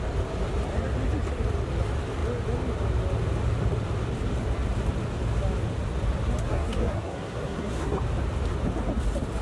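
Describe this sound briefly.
Inside a moving passenger train carriage: a steady low rumble with rattling.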